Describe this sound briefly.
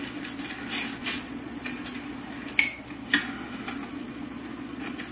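Irregular metallic clicks and clinks of a screwdriver working the metal mounting screws that hold a factory car stereo in the dash. A steady low hum runs underneath.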